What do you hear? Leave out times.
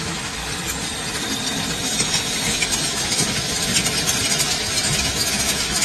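N gauge model train with a rake of tank wagons running along the track.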